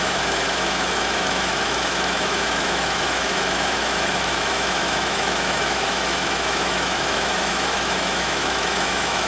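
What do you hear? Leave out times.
16 mm film projector running: a steady mechanical whir and clatter that does not change.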